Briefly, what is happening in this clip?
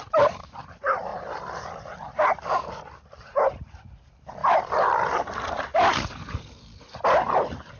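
Two pit bulls play-fighting, giving many short barks and yips in quick bursts with sharp scuffling noises between them. It is rough play in which the female is pressing to dominate the male.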